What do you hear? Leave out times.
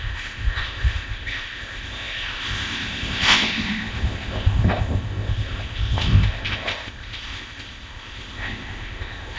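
Ice hockey play at the net: the scrape and clatter of skates and sticks on the ice over a steady low rink rumble.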